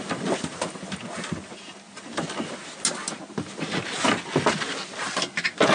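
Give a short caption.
Clicks and knocks of handling a hinged seat-box lid.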